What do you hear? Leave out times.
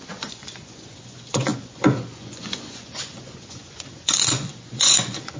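Hand ratchet clicking in short strokes while screws on a wiper motor's circuit-board cover are driven in.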